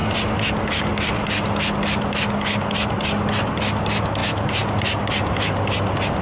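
A Chemical Guys tire applicator pad scrubbing tire dressing into a car tire's sidewall in quick, even back-and-forth strokes, about four a second.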